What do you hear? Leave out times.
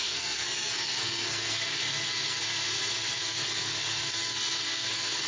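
Corded electric drill boring into the hardened-steel press ring of a rear axle bearing, running steadily with a faint whine that drifts in pitch.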